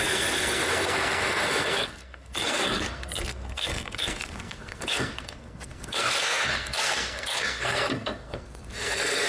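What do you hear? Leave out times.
Cordless drill with a half-inch twist bit enlarging a pre-drilled hole in a vehicle's lower bumper beam.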